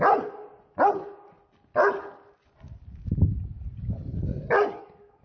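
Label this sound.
dog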